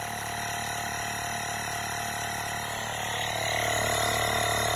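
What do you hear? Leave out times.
Nissan Leaf's 12-volt emergency tire inflator compressor running steadily while pumping up a tire toward 36 psi.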